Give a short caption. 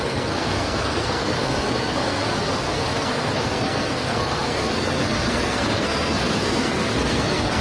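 Rushing stream water over rocks, a steady wash of noise that changes level slightly a few times, with a faint steady high tone above it.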